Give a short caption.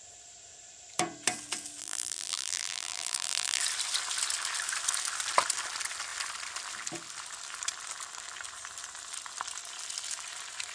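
Eggs sizzling as they fry on a hot cast-iron griddle over a Coleman 425E camp stove.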